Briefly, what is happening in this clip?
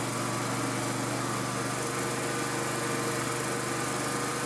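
Riding lawn mower's small engine running steadily.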